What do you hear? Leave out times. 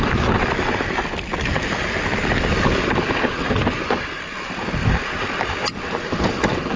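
Wind noise on the microphone and the rolling noise of a Trek Farley fat bike riding a trail.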